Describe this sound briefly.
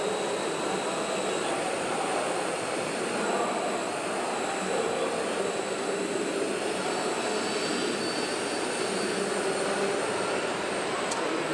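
Hydraulic pump of a large-scale radio-controlled Liebherr 954 excavator running steadily as the machine digs, with a continuous whine and the pitch bending now and then in the later part, over the busy din of an exhibition hall.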